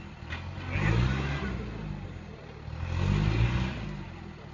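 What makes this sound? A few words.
4x4 engine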